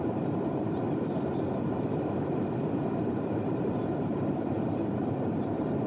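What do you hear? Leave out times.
Steady jet airliner cabin noise heard beside the wing: a constant rush of engine and airflow with a few faint steady tones above it, during the climb after takeoff.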